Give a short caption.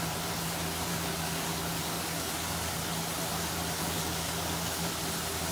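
Oil sizzling steadily as floured fish pieces deep-fry in a wok, over a steady low hum.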